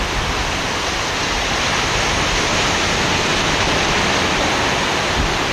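Steady wash of Atlantic surf breaking on a sandy beach, a continuous even hiss, with some wind rumbling on the microphone.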